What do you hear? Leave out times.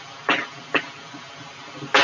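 Chalk writing on a blackboard.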